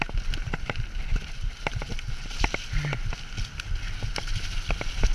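Mountain bike riding down a muddy woodland trail: a steady low rumble of wind and tyre noise on the mount-fixed camera's microphone, with irregular clicks and clacks from the bike rattling over bumps.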